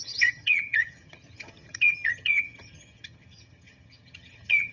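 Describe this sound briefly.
Prenjak coki singing.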